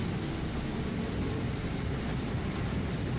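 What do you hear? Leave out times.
Cabin noise of a city bus driving on a wet street: a steady low rumble of engine and tyres, with a few faint ticks now and then.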